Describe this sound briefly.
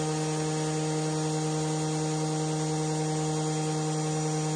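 Compressed-air Tesla turbine generator running steadily at high speed: a steady gear whine from its RC-car gears over a hiss of air rushing through the turbine.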